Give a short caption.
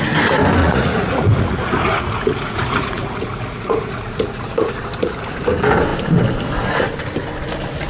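A long-handled metal ladle stirring thick meat curry in a large aluminium pot, with irregular knocks and scrapes of the ladle against the pot.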